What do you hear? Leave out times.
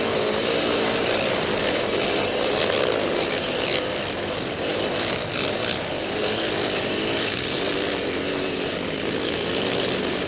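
Can-Am DS450X quad's single-cylinder four-stroke engine running hard through sand, revving up and down.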